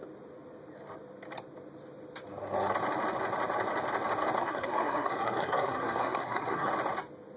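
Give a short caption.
Janome Super Automatic 348 electric sewing machine stitching through fabric in runs.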